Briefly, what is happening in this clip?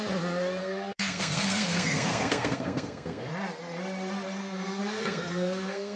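Rally cars accelerating hard past, engine pitch climbing and dropping again with each gear change, with stretches of tyre skid noise.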